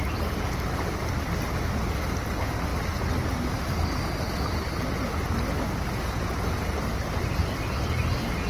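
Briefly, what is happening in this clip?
Boat engine running steadily as the boat motors along a calm canal, a low drone under the rush of water and wind.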